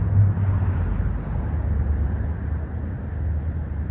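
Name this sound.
traffic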